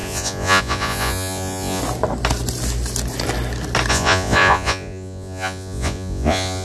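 A trading card slid into a clear plastic penny sleeve and a rigid plastic toploader, giving light plastic rustling and scraping, with a sharper click about four and a half seconds in.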